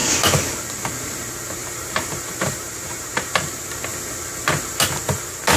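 Scattered light clicks and taps of a metal hard-drive caddy being pushed back into the drive bay of a Dell Inspiron 1525 laptop, with two sharper clicks about five seconds in.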